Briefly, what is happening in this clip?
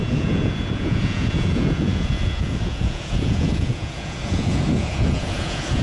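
Boeing 737-200's Pratt & Whitney JT8D turbofan engines running at taxi power as the jet rolls by: a steady high whine over a low rumble.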